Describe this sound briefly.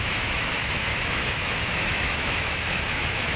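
Heavy flow of water pouring down a concrete dam spillway and breaking into spray: a loud, steady rush.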